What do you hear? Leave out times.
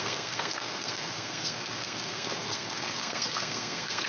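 Mostly near silence, with collie puppies splashing and scuffling in shallow creek water.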